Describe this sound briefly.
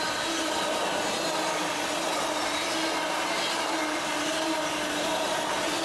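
Container wagons of an intermodal freight train rolling past at speed.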